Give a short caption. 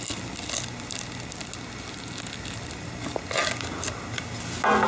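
Scattered clicks, scrapes and tearing as a JBL Go Bluetooth speaker is pried apart by hand: its glued-in grille comes out and the adhesive felt pad behind it is peeled back.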